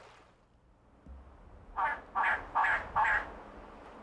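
Elegant trogon calling: four short notes in quick succession, evenly spaced, starting about halfway through.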